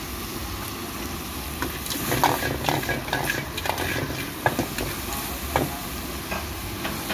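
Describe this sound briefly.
A metal ladle scrapes and knocks against a steel wok as snails and greens are stir-fried, with steady sizzling underneath.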